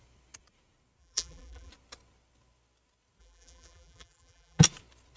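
A few scattered light clicks and taps from gloved fingers working at the battery connector and tape inside an opened MacBook Air, the loudest one near the end.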